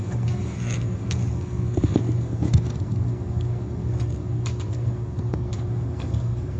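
A steady low hum with scattered light clicks and taps, which bunch together about one and a half to two and a half seconds in.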